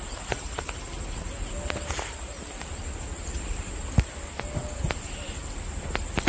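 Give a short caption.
Insects chirring in a steady, high, shrill drone.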